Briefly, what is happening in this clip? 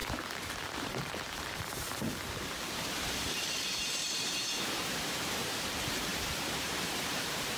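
Steady rain with many close raindrop taps.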